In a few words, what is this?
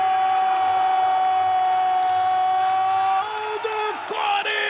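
commentator shout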